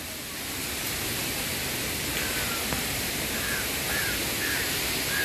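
Steady rushing of a waterfall, with a few faint short chirps over it from about halfway through.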